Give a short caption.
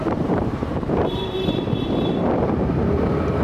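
Wind buffeting the microphone on a moving motor scooter, over the scooter's engine and tyre noise on the road.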